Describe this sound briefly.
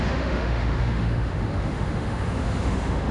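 City road traffic with a steady low engine rumble.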